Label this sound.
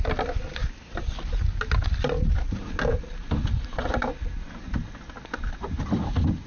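handling noise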